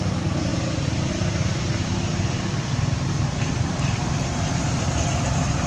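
An engine running steadily: a low drone with a hiss above it.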